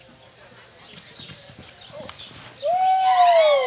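Hoofbeats of a loping horse on soft arena dirt. About three seconds in, a loud, long call with many overtones rises slightly, holds, then slides down in pitch for over a second.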